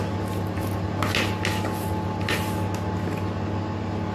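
A spoon scraping frangipane (almond cream) from a bowl onto a sheet of puff pastry: a few soft scrapes and taps about a second in and again about halfway through, over a steady low hum.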